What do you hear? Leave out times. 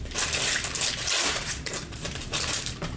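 Foil trading-card pack wrappers being torn open and crinkled by hand.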